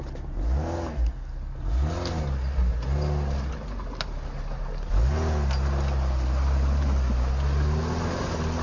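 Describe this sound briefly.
Lifted Lada Niva's engine revving up and down over and over under load as it pushes through deep mud.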